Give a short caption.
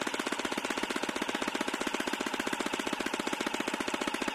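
3D-printed airsoft electric gun (AEG) with an M100 spring and an 11.1 V Li-Po battery firing full-auto: a short burst, a brief pause.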